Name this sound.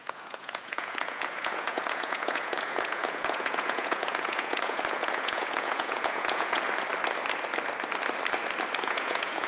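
audience applause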